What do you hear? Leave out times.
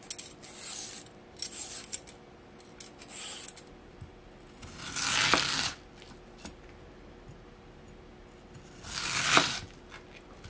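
Kitchen knife chopping okra on a wooden cutting board.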